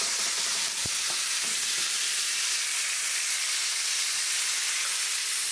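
Chopped kimchi and its juice sizzling steadily in a hot frying pan, a loud even hiss of frying, as it is stirred with a utensil; one light knock about a second in.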